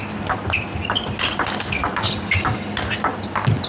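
Table tennis rally: the plastic ball clicking off the rackets and bouncing on the table in a quick, irregular run of sharp ticks, several a second.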